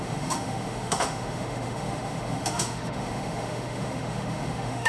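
Wooden spatula stirring vegetables in a nonstick wok, knocking against the pan with a few sharp clacks, about four over five seconds, over a steady background hum.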